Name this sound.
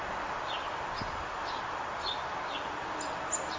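bird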